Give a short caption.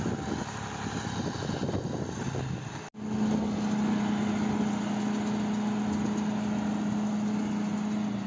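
John Deere 3140 tractor's six-cylinder diesel engine working steadily under load while pulling a three-furrow reversible plough through the soil.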